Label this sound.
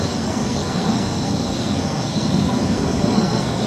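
golf club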